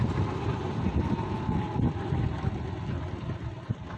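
Motorcycle engine running at low speed with road and wind noise as the bike slows, the sound steadily dying down toward the end.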